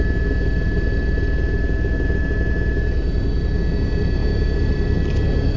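Helicopter heard from inside its cabin: a steady, rapid beat from the main rotor with a constant high turbine whine above it.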